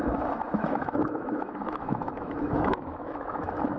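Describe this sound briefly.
Muffled underwater sloshing and gurgling of sea water moving around a submerged camera, with scattered faint clicks.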